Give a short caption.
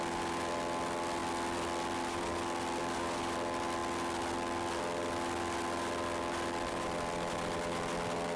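Airboat engine and propeller running loud and steady at speed, an even engine drone over a constant rushing hiss.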